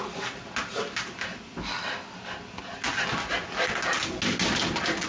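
Irregular rustling and rubbing noises, loudest about three to four seconds in, as a wet cocker spaniel is handled and towelled dry.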